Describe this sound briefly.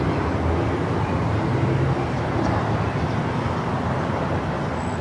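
Outdoor city ambience.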